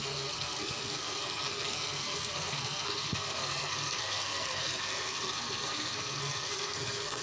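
Carrot-and-pea curry simmering in a wok, a steady soft sizzling hiss.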